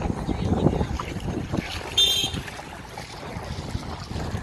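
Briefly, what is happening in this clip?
Wind buffeting the microphone over choppy water, a rough low rumble that rises and falls.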